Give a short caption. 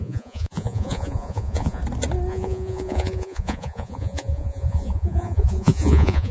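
Heavy low rumble of a car's engine and tyres heard from inside the cabin on a narrow mountain road, with short pitched sounds scattered through it and a brief lull shortly past the two-thirds mark.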